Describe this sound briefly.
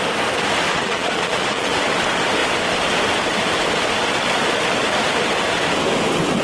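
A shallow creek running over rocks, a steady rush of water.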